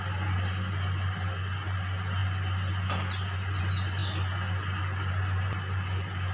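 Gujiyas frying in ghee in a kadai, a steady sizzle over a constant low hum, with one sharp click of the slotted spoon against the pan about two and a half seconds in.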